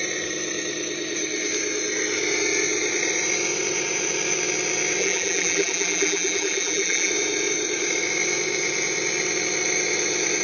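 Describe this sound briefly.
Traxxas TRX-4 Sport RC crawler's electric motor and gear train whining steadily as the truck crawls, growing gradually louder.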